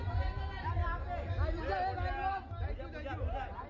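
Several people talking and calling out over one another, with a low rumble underneath.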